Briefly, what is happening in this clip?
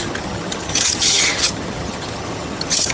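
Scissors cutting thin painted deli paper backed with double-sided tape.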